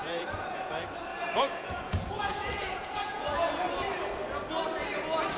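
Boxing arena ambience: the crowd murmuring and calling out, with a few dull thuds from the ring, the sharpest about one and a half seconds in.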